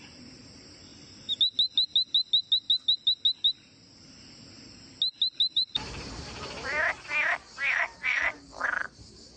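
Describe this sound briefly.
Frogs calling, one after another.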